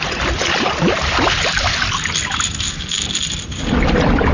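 Light clicks, taps and rattles of gear being handled on a plastic fishing kayak. A steady low rumble comes in near the end.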